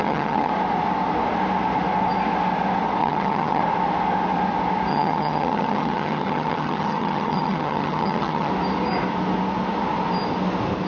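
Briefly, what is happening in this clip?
Siemens P2000 light-rail car running at speed, heard from inside the cabin.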